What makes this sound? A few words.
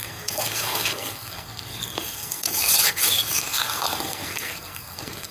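frying pan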